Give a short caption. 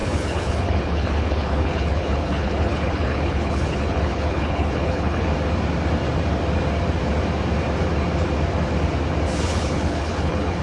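Two diesel-hauled passenger trains, an Amtrak train and an MBTA commuter train, rolling out side by side with a steady deep rumble.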